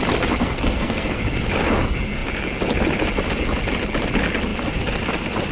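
Wind buffeting the microphone as a steady low rumble, with irregular rattles and knocks.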